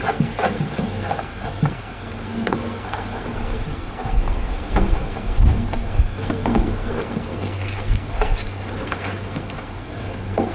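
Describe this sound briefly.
Handling noise: scattered light clicks, taps and rubbing as gloved hands work around a chrome faucet and stainless steel sink.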